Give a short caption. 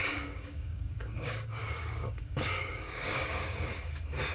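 A man taking four sharp, hissing breaths through his mouth.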